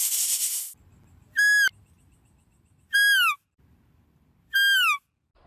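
A snake hissing once, briefly, then a deer giving three short, high-pitched calls about a second and a half apart, each sliding down in pitch at the end.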